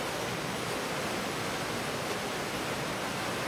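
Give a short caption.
Steady rushing noise of a fish-processing line: conveyor machinery running, with water spraying and flowing over the belts.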